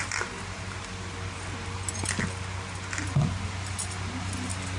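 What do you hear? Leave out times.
Scattered small clicks and knocks of plastic toys and a plastic bottle being handled, over a steady low hum.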